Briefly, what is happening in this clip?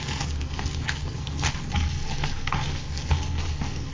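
Wooden chopsticks stirring noodles into their sauce in a bowl: scattered soft clicks and wet squishing, over a low steady hum.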